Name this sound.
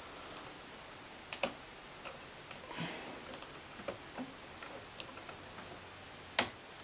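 RAM module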